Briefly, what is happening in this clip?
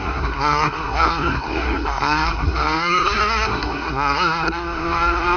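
A 125cc four-stroke dirt bike engine running hard, its revs rising and falling constantly.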